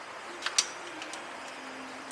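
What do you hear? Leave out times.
Hand tools on a car's transmission pan: about a dozen sharp metallic clicks and taps at uneven intervals.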